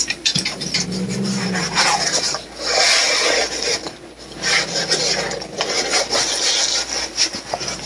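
Leather work glove rubbing and scraping in irregular swishes, with a low steady growl from the cat about a second in and again in the middle.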